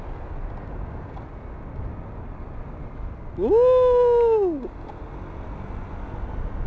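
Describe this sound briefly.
Wind rush and the engine of a Honda Vario 125 single-cylinder scooter while riding along.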